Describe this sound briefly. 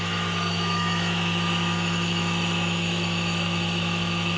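Planer machine converted to a table saw running steadily, its circular blade spinning freely with no wood in it.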